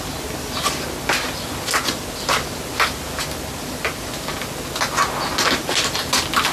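Light, irregular clicks and taps from a person moving about and posing, coming more often in the last couple of seconds.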